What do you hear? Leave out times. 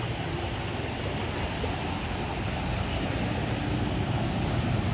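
Motor scooters and a small SUV driving through floodwater about 10 to 15 cm deep, their tyres churning and splashing the water over the engine noise.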